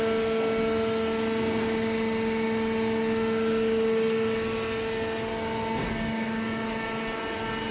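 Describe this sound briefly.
Waste paper baler's electric motor and hydraulic pump running with a steady, loud pitched hum-whine.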